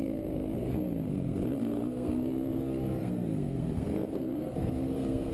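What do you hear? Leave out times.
Honda CRF450R single-cylinder four-stroke motocross engine, heard close up from on the bike, revving hard.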